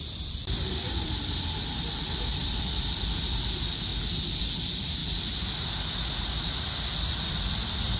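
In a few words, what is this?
fountain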